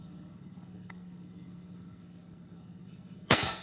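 A single sharp airgun shot fired at a fish in the water, about three and a half seconds in, over a steady low hum.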